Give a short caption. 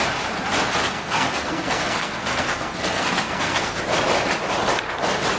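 Power looms weaving cloth, running together in a loud, continuous, rapid mechanical clatter.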